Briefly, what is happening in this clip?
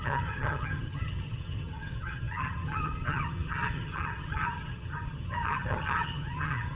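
A pack of harnessed sled dogs barking and yelping, eager to run before a race start.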